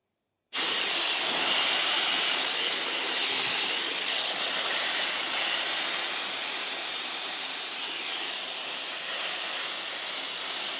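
Muttus M12X leafless hair dryer blowing, a steady rush of air with a high whine, directed through hair held on a round brush. It starts abruptly about half a second in.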